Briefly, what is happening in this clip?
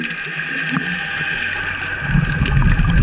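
Water and bubbles heard underwater through a diver's camera.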